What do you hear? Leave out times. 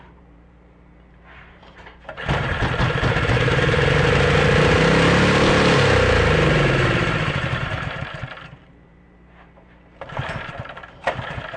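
Honda GX120 single-cylinder OHV engine pull-started.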